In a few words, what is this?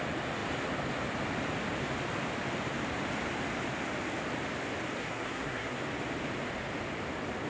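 ocean waves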